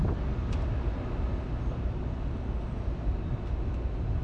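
Steady low rumble of a large rooftop make-up air unit's blower running, with a light click about a second in.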